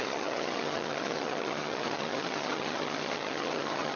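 Steady rush of flowing water, an even noise without breaks.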